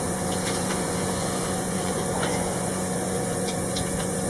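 A steady low hum, with a few faint clicks as wiring is handled.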